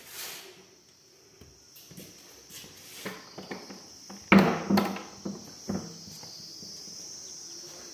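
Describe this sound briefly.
Steady high-pitched insect trilling, with scattered footsteps scuffing on a concrete path.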